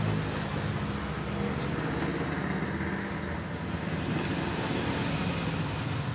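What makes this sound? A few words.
vehicle engine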